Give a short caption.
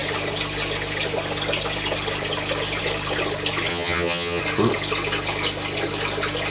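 Water trickling and splashing steadily into an indoor koi pond, over a steady low hum.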